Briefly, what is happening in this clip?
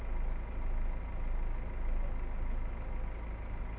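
Steady low rumble of a vehicle engine idling while stopped in traffic, heard from inside the cab.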